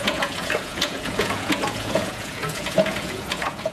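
Hand-cranked rope pump running: water splashes from its outlet pipe into a steel bowl, mixed with irregular clicks and rattles from the bicycle-wheel flywheel, rope and pistons. The sound fades out near the end.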